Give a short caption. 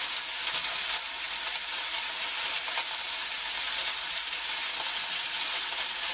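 Rump steak sizzling steadily in hot oil in a thick-based frying pan: a continuous, even frying hiss.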